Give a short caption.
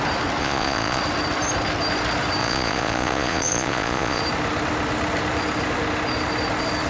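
Vintage tractor and crawler engines running as the old machines drive slowly past.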